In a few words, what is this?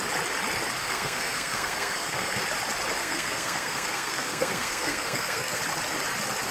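stream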